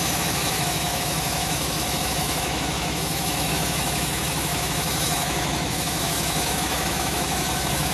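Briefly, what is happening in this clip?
A homemade machine-driven band-saw mill running steadily while its band blade rips through a short teak log.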